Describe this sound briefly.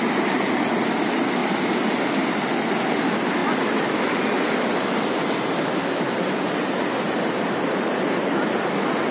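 River rapids: white water rushing and churning over rocks, a steady, unbroken roar of water.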